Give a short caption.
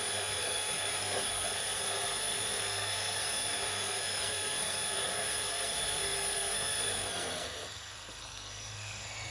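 Maktec electric drill running under load, boring through the steel shaft of a washing machine gearbox.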